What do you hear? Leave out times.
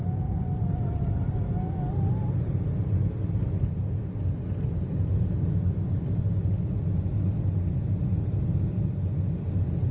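Cabin noise of an Embraer 190 taking off, heard from a window seat over the wing.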